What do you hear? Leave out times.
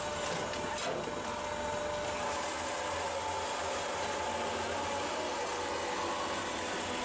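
Firewood processing machine running steadily while splitting logs, with wood cracking and splintering and a few sharp knocks.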